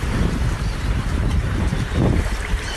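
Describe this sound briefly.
Wind buffeting a phone's microphone, a gusty low rumble that rises and falls unevenly.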